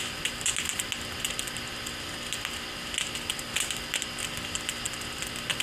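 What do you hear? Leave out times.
Wood fire in a firepit crackling, with frequent sharp snaps and pops at irregular intervals over a steady hiss.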